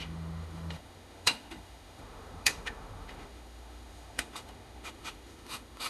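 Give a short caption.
Paper sheets of a plastic model kit rustling as they are handled, in two loud stretches.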